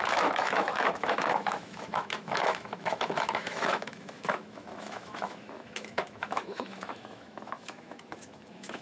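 Crinkling and rustling with quick scratchy clicks as a ferret scrabbles about in a cardboard box and its packing material, busiest and loudest for the first few seconds, then thinning out.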